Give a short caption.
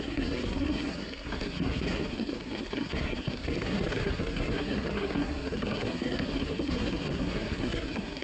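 Mountain bike riding over a dirt singletrack: a continuous rumble of tyre and wind noise with frequent short clatters and rattles from the bike over bumps.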